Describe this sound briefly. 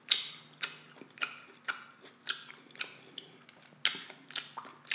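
Close-miked chewing of a mouthful of beef kielbasa sausage.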